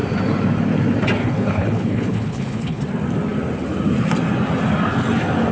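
Steady road traffic noise from vehicles passing. Near the end it gets louder as an engine comes closer.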